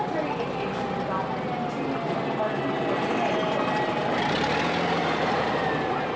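Double-decker tour bus engine running as the bus passes close by and pulls away. A louder rushing noise comes in about four and a half seconds in.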